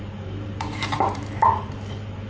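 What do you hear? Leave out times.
Metal spoon scooping thick dulce de leche out of a tin can: four short scrapes and clinks against the metal.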